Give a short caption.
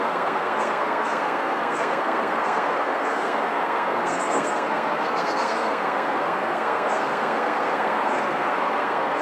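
Steady rushing of river water.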